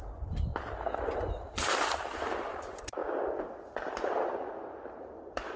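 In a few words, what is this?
shotgun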